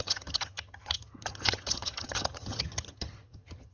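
Foil wrapper of a Pokémon TCG booster pack being torn open and crinkled in the hands: a dense run of sharp crackles that thins out after about three seconds as the cards are taken out.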